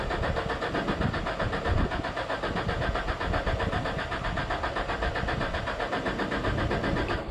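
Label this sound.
engine starter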